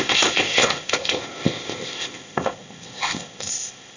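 Tarot cards being shuffled and handled: a fast run of card clicks in the first second or so, then sparser clicks and a few soft slides and rustles.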